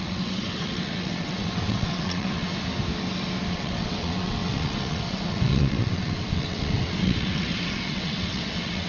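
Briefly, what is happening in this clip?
Claas Lexion 7400 combine harvester working in barley, its engine and threshing machinery giving a steady drone, with a Claas Arion 640 tractor running alongside as grain is unloaded into its trailer.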